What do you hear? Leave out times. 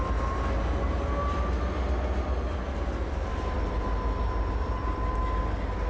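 Norfolk Southern freight train of covered hopper cars rolling past with a steady heavy rumble and a faint wavering wheel squeal.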